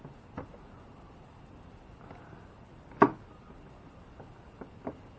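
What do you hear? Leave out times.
Scattered light clicks and knocks of hands fitting a small nut and a volt meter into a kayak's deck.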